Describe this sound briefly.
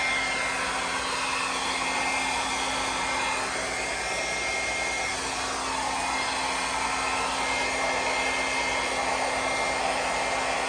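Handheld hair dryer running steadily, blowing air across wet poured acrylic paint to push it across the canvas in a Dutch pour. Its airy hiss, with a steady motor hum underneath, swells and eases a little as the dryer is moved.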